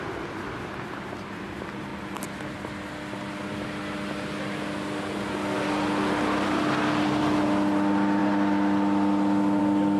zamet, centar, rukomet
walking around new sport center